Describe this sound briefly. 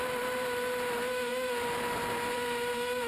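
Mini FPV quadcopter's brushless motors and propellers whining at a fairly steady pitch that wavers slightly with throttle, with wind rushing over the onboard camera's microphone.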